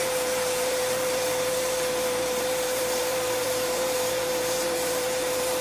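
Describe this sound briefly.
A shop vacuum with a cyclone dust separator and a small bench belt sander running together while a maple lure body is sanded on a 120-grit belt: a loud, even rush with a steady high whine.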